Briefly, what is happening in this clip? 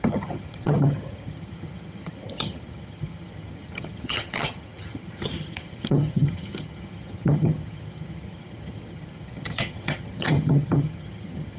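Heat transfer vinyl being weeded by hand: the waste vinyl peeled away from its clear plastic carrier sheet, with irregular crackles, clicks and crinkles of the plastic.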